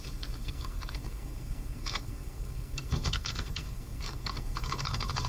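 Typing on a computer keyboard: several short runs of keystrokes, the quickest run near the end.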